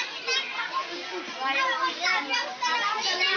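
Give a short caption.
A crowd of children talking and calling out at once, many high voices overlapping into a continuous chatter with no pause.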